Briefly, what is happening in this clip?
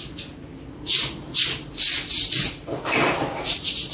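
Paperhanging brush swept over pasted wallpaper on a wall.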